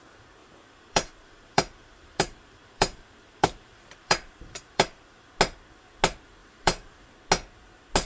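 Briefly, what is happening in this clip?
Blacksmith's hand hammer striking a red-hot steel bar on an anvil while forging a tent peg.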